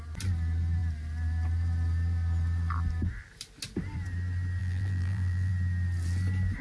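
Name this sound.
mirror motor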